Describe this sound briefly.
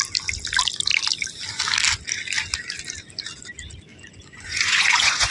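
Shallow water splashing, dripping and trickling in short irregular bursts as a float-lined fishing net and its pole are hauled through it by hand.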